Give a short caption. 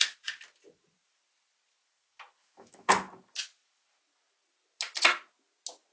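Small magnetic balls clicking and snapping together as they are set into place: sharp clicks, single and in quick runs.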